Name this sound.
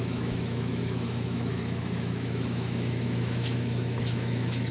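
cleaning machine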